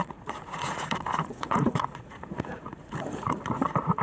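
Handling noise of a small camera being moved and set down on wooden boards: irregular clicks, knocks and rubbing, the sharpest knocks about one and two seconds in.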